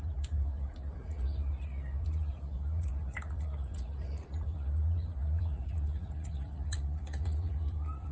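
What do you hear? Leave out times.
Cats eating from plates.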